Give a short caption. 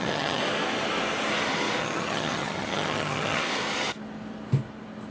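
Hand-held MAPP gas torch burning steadily, its flame played on a cast steel axle differential housing to post-heat a weld so that it cools slowly and evenly without cracking.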